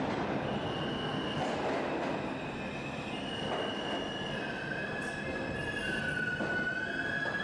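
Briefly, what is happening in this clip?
New York City subway train coming into a station, a loud steady rumble of the train on the rails.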